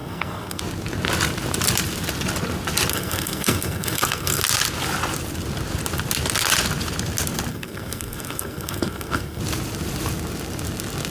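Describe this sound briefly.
Fire-starting material being handled by hand: bursts of crinkling and tearing with a few sharp snaps.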